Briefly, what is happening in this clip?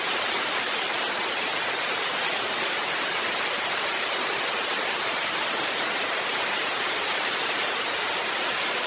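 Dry ice blaster running continuously: a loud, steady, mostly high-pitched hiss of compressed air and dry ice pellets jetting from the nozzle onto a conveyor chain and its carrier pins.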